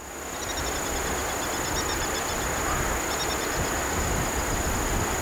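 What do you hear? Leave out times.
Insects chirping in rapid, evenly pulsed high trills in two spells, over a steady high-pitched whine and a low, even outdoor rumble.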